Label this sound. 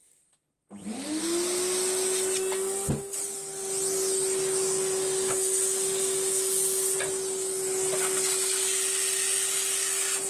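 vacuum cleaner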